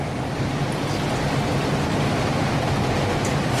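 Vinegar being poured from a cup through a plastic funnel into a condensate pump's reservoir tank: a steady trickling, splashing hiss.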